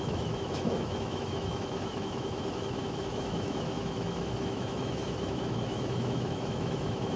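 Turbine engines of a parked MD 902 Explorer doctor helicopter running at ground idle: a steady whine, with one low tone and one high tone over a rushing noise.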